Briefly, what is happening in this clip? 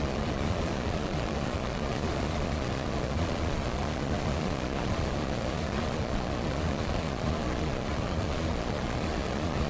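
Floodwater pouring through a river dam's open spillway gates, rushing and churning below the gates in a steady roar.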